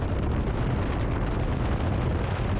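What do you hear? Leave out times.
Steady wind rumble buffeting the microphone while riding along the highway in heavy rain, with road and rain noise mixed in.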